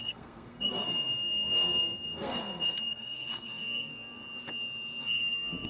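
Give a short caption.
Jet ski's warning buzzer.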